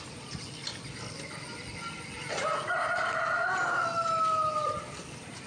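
A rooster crowing once: a single long call of about two and a half seconds, starting about halfway through and sagging slightly in pitch near its end.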